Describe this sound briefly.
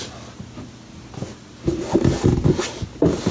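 Muffled bumps, knocks and rustling as a child clambers into a bed drawer with the recording phone covered. Scattered thumps.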